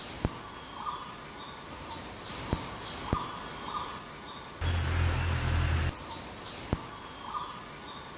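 Forest ambience: a bird's warbling call phrase recurring every few seconds, with a few sharp clicks, and a louder steady high insect-like buzz with a low hum for about a second and a half in the middle.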